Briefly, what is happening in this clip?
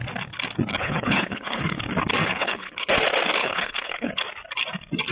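A room shaking in a strong earthquake.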